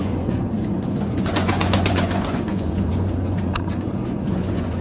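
Domestic pigeons cooing in a wooden loft over a steady low hum, with a run of light clicks and rustles about one and a half seconds in and a single sharp click near the end.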